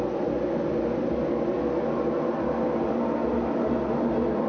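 Gas-fired jet melter furnace for melting aluminium running, a steady rushing noise with a low hum underneath.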